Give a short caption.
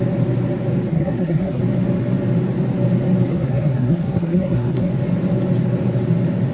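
A steady low machine hum and rumble, with a light hiss above it.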